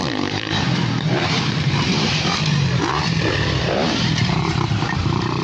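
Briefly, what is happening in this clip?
Dirt bike engines running and revving steadily, the pitch rising and falling as the riders throttle on and off around the track.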